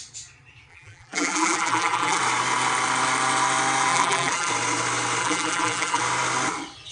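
Westpoint Super Blender motor grinding chutney in its jar: it starts suddenly about one and a half seconds in, runs steadily for about five seconds, then cuts off.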